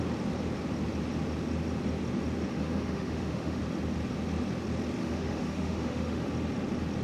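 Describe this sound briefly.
Steady low rumble of idling vehicle engines.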